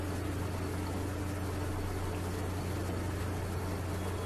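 A steady low hum with faint hiss under it, unchanging throughout: background noise picked up by the recording microphone.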